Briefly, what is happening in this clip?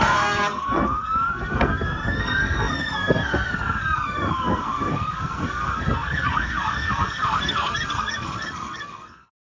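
Several fire-truck sirens wailing out of step with each other, slow rising and falling sweeps with faster yelping sweeps mixed in, over engine and road noise.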